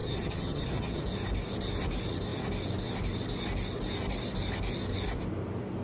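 Steel blade of a Japanese oire nomi bench chisel rubbed back and forth on a wet sharpening stone in slurry, a gritty scraping in quick, even strokes several times a second. The strokes stop suddenly about five seconds in.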